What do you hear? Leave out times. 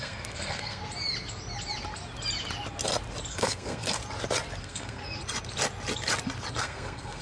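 Birds chirping in the background.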